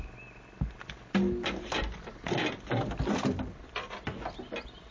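A string of knocks and thumps as two freshly caught crappie are unhooked and handled in a boat and a cooler lid is opened. The loudest thump comes about one and a half seconds in.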